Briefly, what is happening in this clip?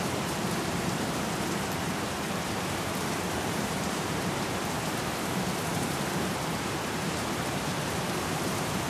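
Steady rain: an even, unbroken hiss of falling drops with no change in strength.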